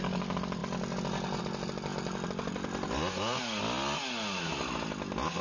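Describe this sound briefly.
Stihl 009 36cc two-stroke top-handle chainsaw, just started with the choke on, running in the hand.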